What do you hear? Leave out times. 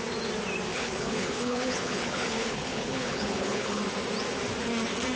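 A honey bee swarm buzzing in a steady, dense hum.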